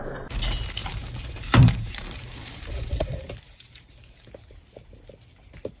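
A single sharp thunk about one and a half seconds in, over faint rustling, then a few faint clicks in near quiet.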